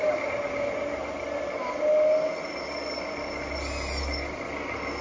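Radio-controlled construction machines running, a steady mechanical whine of several held tones, with a short louder squeal about two seconds in.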